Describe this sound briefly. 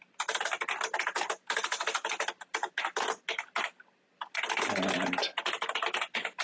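Fast typing on a computer keyboard: runs of quick key clicks.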